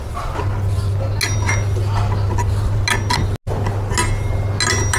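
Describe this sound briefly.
Sharp metal clinks of a spanner working the nut of a bearing puller, turned in short strokes to draw the needle bearing out of a scooter's clutch pulley. The clicks come irregularly, about ten in all, over a steady low hum.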